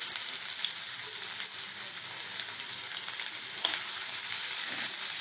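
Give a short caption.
Sliced onions sizzling in hot oil in a metal kadhai, with a steady hiss, as they are stirred with a metal spoon.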